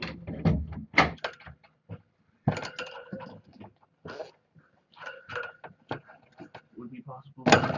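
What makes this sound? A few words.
kitten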